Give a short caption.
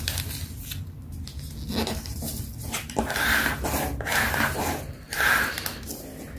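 A sheet of colour paper being folded and creased by hand, with rustling and crinkling.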